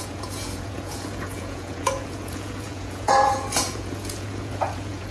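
Steel utensils clinking against a large steel cooking pot: a few separate clinks, the loudest about three seconds in with a short metallic ring, over a steady low hum.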